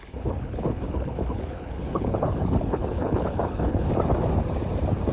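A car driving along, with wind buffeting the microphone in an uneven, gusting low rumble.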